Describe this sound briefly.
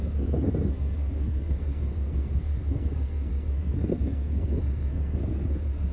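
Steady low rumble with wind gusting over the microphone.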